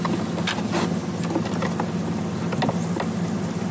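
Scattered light clicks and taps of hands handling and wiping plastic parts inside a van's engine bay, with two sharper clicks about three seconds in, over a low steady hum.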